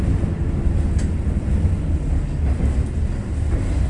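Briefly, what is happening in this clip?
Cabin running sound of a KiHa 28 diesel railcar: its DMH17H diesel engine running under power, a low steady drone, with the wheels clicking over rail joints.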